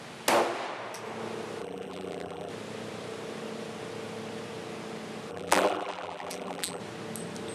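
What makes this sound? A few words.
pistol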